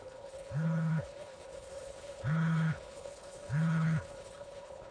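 Mobile phone vibrating with an incoming call: three low buzzes of about half a second each, the last two close together.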